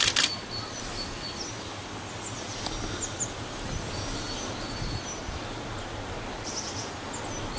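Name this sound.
camera shutter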